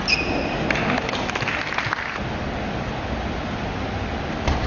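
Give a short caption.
Celluloid-plastic table tennis ball clicking off rackets and bouncing on the table in rallies, a string of sharp clicks, over the steady hum of a large hall.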